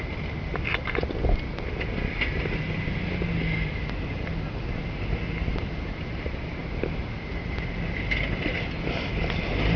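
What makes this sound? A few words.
jeep engine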